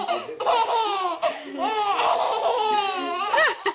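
A baby laughing: a string of high-pitched laughs, the pitch sliding down within each, with short breaks between them.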